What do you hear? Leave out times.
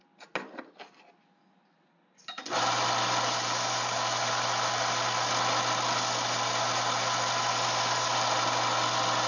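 A few knocks and clatters of handling.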